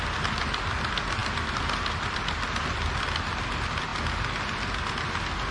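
HO-scale model trains running past on sectional track: a steady rolling rush of metal wheels on rail with faint, irregular clicks from the rail joints.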